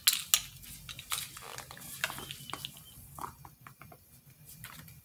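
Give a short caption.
Scattered clicks, taps and knocks of plastic containers and a plastic measuring spoon being handled while colourant powder is scooped from a jar into a plastic cup.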